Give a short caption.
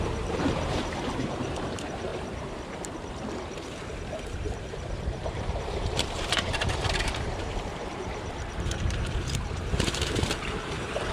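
Wind buffeting the microphone over the wash of sea water.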